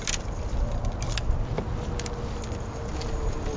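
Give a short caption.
Handling noise from fishing rods and gear being picked up and set down.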